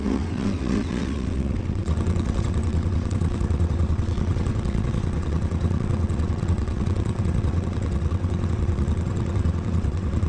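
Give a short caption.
ATV (quad bike) engine running with the throttle rising and falling.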